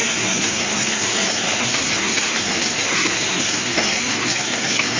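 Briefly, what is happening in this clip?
Corrugated box folding and forming machine running at production speed: a loud, steady rushing hiss from its belts and rollers, with a faint steady hum underneath.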